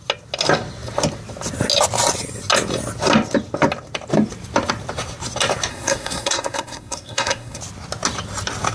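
Irregular metal clicks and clinks of bolts being handled and threaded by hand into an engine mount bracket.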